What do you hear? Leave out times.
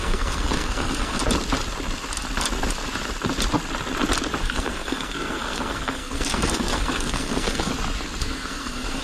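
Ibis Ripmo mountain bike riding downhill over loose, rocky ground: tyres crunching and rattling over stones, with frequent sharp clicks and knocks, over a steady low rumble.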